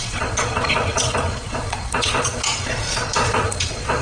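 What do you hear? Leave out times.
A person eating: chewing and biting food, with scattered short clicks and light clatters as the food and plate are handled, over a faint steady hum.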